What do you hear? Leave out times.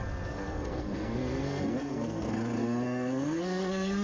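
Two-stroke enduro motorcycle engine heard close up from the bike, revving up and down repeatedly as it is ridden through the gears.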